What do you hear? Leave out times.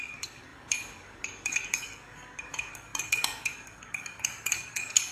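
A metal spoon clinking and scraping against the inside of a glass jar as thick ground masala paste is scraped out.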